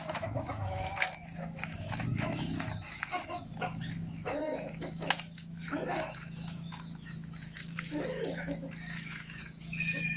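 Banana leaves crackling and rustling as they are handled and folded to wrap tamales, over a steady low hum. A few short pitched calls sound in the background.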